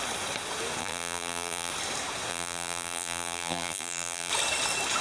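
Shallow stream water trickling and sloshing as a person wades and reaches under the surface, with a few sharp clicks, the loudest near the end.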